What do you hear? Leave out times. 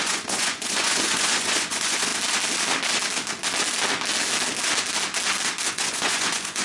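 Ground fountain firework spraying sparks: a steady hiss, dense with crackling pops throughout.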